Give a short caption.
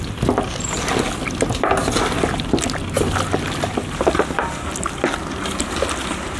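Raw chicken pieces being mixed by hand with eggs and seasoning in a large metal pan: wet squelching and slapping with scattered clicks.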